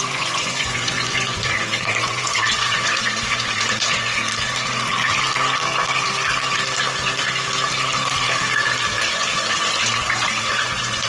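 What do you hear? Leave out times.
Beef chunks and bone-in osso buco searing in hot cooking oil in a pot over a high flame: a steady sizzle with many small pops and crackles.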